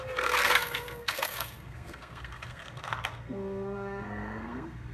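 Plastic shape-sorter toy house being handled and turned over, with the plastic shapes inside clattering and rattling loudly for about a second, then a shorter rattle a couple of seconds later.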